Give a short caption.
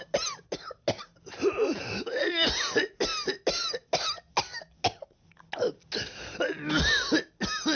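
A man coughing and hacking in fits, dozens of harsh coughs in quick succession with only brief gaps, as if choking on something in his lungs.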